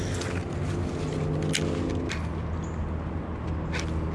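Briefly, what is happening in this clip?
Steady low hum of a distant engine.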